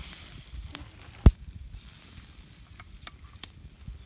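Tandoori chicken pieces sizzling on an oiled wire grill net over a hot stove: a steady hiss with scattered sharp clicks, and one loud sharp knock about a second in.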